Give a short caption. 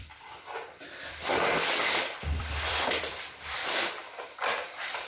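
Irregular rubbing, shuffling and soft knocks as a loaded plastic beer crate is shifted about and a body settles onto a floor mat beneath it, with a few dull bumps.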